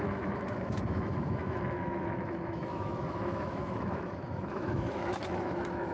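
Sur-Ron X electric dirt bike riding along a concrete sidewalk: the motor's whine holds a fairly steady pitch over tyre and wind noise, with a couple of sharp knocks from bumps along the way.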